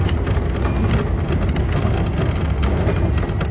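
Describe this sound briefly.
Keihan electric commuter train running at speed, heard from the front of the train: a steady rumble of wheels on rail with a dense patter of small clicks and rattles.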